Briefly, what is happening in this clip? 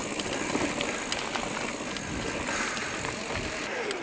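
Giant Trance E+3 electric mountain bike being ridden over a trail: steady rolling tyre and wind noise, with frequent small knocks and rattles from the bike on rough ground.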